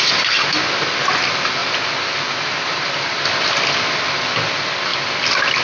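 A steel spoon stirring thick custard sharbat in steel bowls: faint wet stirring, with a few brief knocks of the spoon against the bowl in the first second and again shortly before the end.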